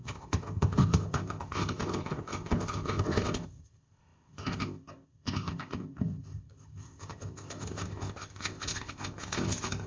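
Phillips screwdriver turning out the small screws of the retaining ring on a Delta 1300/1400 shower valve: a rapid run of fine metal clicks and scraping, with a short pause a little under halfway through.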